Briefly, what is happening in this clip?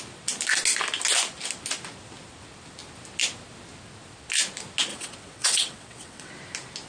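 Small plastic packaging of a plug-in fragrance refill being handled and opened by hand: sharp crackles and clicks in several short clusters.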